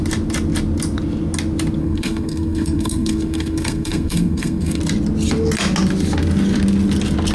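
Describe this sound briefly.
Light, irregular clicking and ticking of a small screwdriver backing screws out of a laptop's plastic bottom panel.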